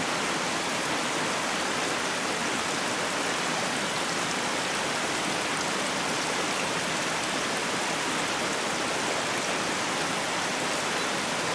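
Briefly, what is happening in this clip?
Steady rushing of flowing stream water.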